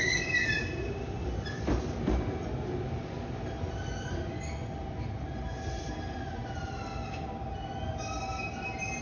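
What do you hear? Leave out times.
JR Kyushu 787 series electric train rolling into the platform over points, its wheels clacking across rail joints.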